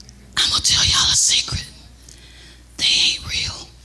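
A woman whispering breathily close to a handheld microphone, in two bursts: a longer one starting about half a second in and a shorter one about three seconds in.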